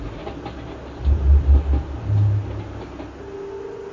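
A deep, low rumble from a film soundtrack comes in heavy swells about a second in, then fades. A short, steady low note sounds near the end.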